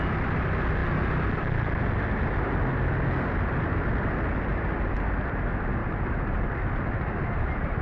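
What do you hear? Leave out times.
Loud, steady traffic noise recorded from a vehicle moving through slow city traffic among cars, motorcycles and auto-rickshaws.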